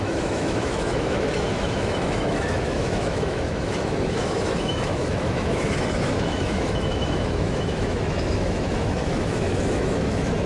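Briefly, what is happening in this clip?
Covered hopper cars of a freight grain train rolling past at close range: a steady rumble of steel wheels on rail with wheel clatter.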